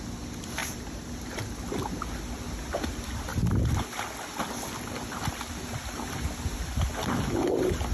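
Water splashing and sloshing as two dogs paddle and play-wrestle in a pool, with two louder splashes about three and a half and seven and a half seconds in.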